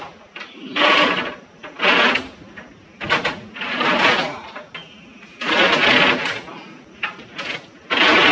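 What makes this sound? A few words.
plywood scraping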